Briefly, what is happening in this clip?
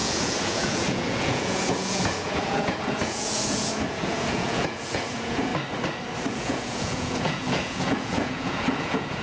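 Seibu Tamagawa Line electric commuter train moving along the station platform, its wheels clattering over the rail joints.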